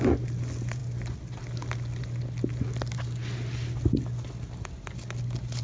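Baby Holland Lop rabbits munching and tugging at hay, a run of small crunches, crackles and rustles over a steady low hum, with one sharper knock about four seconds in.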